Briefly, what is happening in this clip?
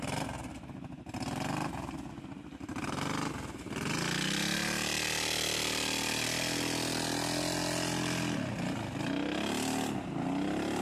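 ATV engine revving up and down again and again as the quad drives through mud and standing water, with a steady hiss of spray and splashing from the tyres.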